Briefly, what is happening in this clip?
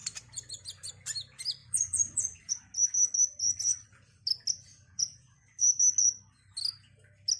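Male kolibri ninja sunbird singing: bursts of rapid, high, thin chirps, twitters and short trills, with brief pauses between phrases.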